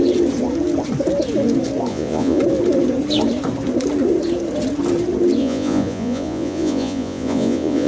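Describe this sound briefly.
Vieshiana pigeons cooing in a continuous, overlapping warble.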